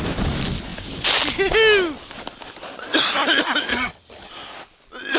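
Rushing wind and snow noise on the microphone while skiing through powder, fading after about a second, then three short excited shouts or whoops from the skiers, the first opening with a sharp burst.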